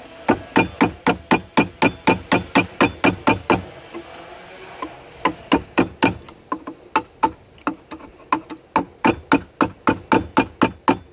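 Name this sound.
hammer and chisel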